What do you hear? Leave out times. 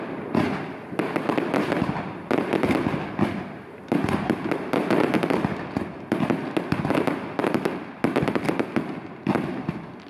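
Aerial fireworks display: a continuous barrage of shell bursts, rapid bangs following one another with no pause.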